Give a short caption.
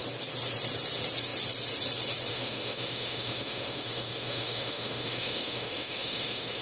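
Lamb pieces searing in a cast-iron skillet: a steady high sizzle, with a low hum underneath.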